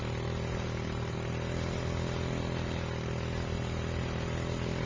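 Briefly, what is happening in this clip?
Small engine fitted with a modified GEET reactor running steadily at a constant speed, its exhaust flowing past the gas monitors.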